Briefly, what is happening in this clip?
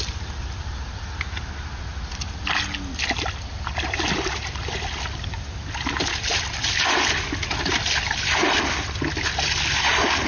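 Water being bailed out of a muddy pool with a plastic bucket.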